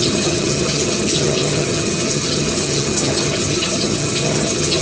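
Hand-held shower left running, a steady stream of water with a few faint ticks of drips.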